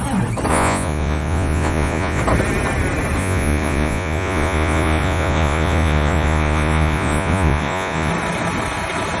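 Heavy-truck diesel engine running at idle just after a cold start at about −30 °C, a steady low rumble. A short, sharper noise comes about half a second in.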